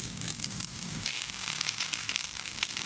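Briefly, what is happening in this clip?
Whole fish frying in oil in a shallow metal pan over a wood fire.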